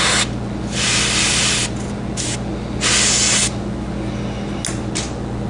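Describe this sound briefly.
Airbrush spraying flat coat in about five short bursts of hiss.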